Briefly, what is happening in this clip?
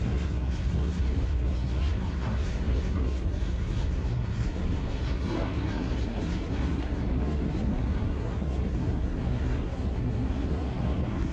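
Freight train rolling along, heard from aboard one of its cars: a steady, loud rumble and rattle of wheels on rails.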